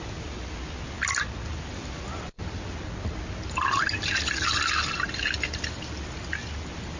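Makgeolli pouring into a glazed earthenware cup: a brief splash about half a second in, then a couple of seconds of splashing and bubbling from about three and a half seconds in.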